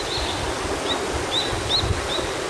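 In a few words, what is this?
bird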